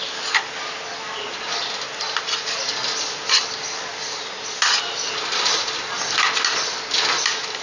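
Kitchen knife cutting soft boiled goat brain on a plate, the blade clicking sharply against the plate about seven times at irregular intervals, with light scraping between the clicks.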